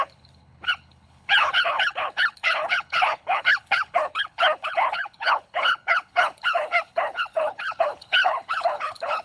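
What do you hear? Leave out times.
Beagles giving tongue on a rabbit's scent.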